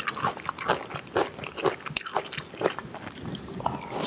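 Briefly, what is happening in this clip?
Close-miked eating: crunchy bites and steady chewing of spicy kimchi pasta and a firm yellow side dish, crisp crackles running on without a break.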